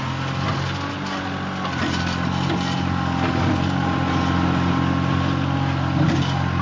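Kioti CK2610 compact tractor's three-cylinder diesel engine running steadily as the tractor drives with its front loader, a thin whine above the engine note. A few light knocks and rattles come through.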